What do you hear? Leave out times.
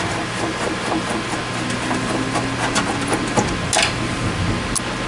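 Scattered clicks, taps and knocks of hands and a tool working the fasteners of a radio speaker and handling it in its cabinet, a few sharp knocks louder than the rest, over a low steady hum.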